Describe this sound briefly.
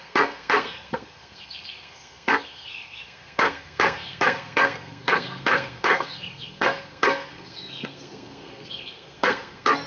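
Hammer blows on a drilled wooden block, driving a new ball bearing onto an air conditioner fan motor shaft.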